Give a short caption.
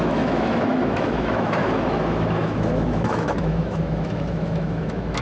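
Drinks vending machine dispensing a can.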